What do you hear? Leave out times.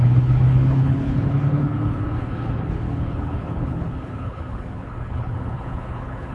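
Airbus A350-900 jet engines (Rolls-Royce Trent XWB) at taxi power: a steady jet whine over a low hum.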